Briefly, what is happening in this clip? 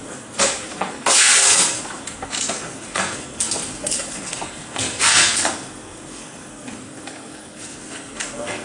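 Irregular clicks, taps and rustles of hands handling telephone cables and connectors at a plastic PABX unit while wiring it in.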